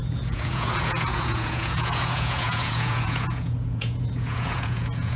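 Tyco HO scale ALCO C430 diesel model locomotive with two Power Torque motors running along the track: a steady electric-motor hum with a mechanical gear whir.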